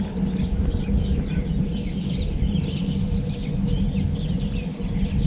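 Small birds chirping in a quick run of short, falling calls over a steady low rumble.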